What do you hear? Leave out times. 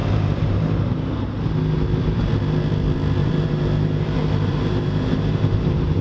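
Several high-performance car engines idling and revving as the cars drive off one after another. Their pitch rises and falls in repeated sweeps over a steady engine drone.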